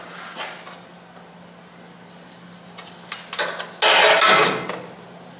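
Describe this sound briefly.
Hand tools and steel fittings clinking and knocking against the engine in scattered bursts, as a fuel line and banjo fittings are fitted to a diesel lift pump. A steady faint low hum runs underneath.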